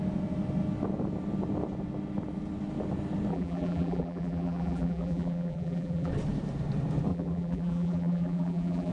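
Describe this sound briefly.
A 2001 Mercedes-Benz Citaro city bus's OM906hLA six-cylinder turbodiesel, heard from inside the passenger cabin while driving. The engine note rises and falls repeatedly.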